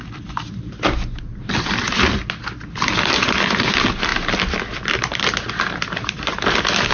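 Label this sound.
plastic bag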